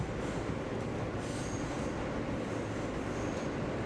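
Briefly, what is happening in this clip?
New York City subway train running at speed, heard from inside the car: a steady, loud rumble and rush of steel wheels on the rails.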